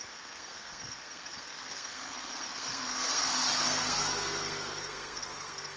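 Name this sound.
cricket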